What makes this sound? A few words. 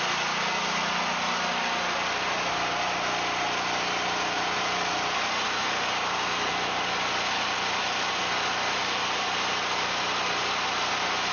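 generator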